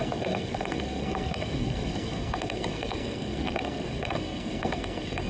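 Loose gravel crunching and clicking as the stony track is travelled over: irregular sharp ticks, some in quick clusters, over a low steady rumble.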